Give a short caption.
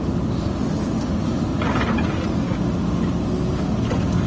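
JCB backhoe loader's diesel engine running steadily as it digs into a hillside, with scattered sharp knocks and clanks from the digging.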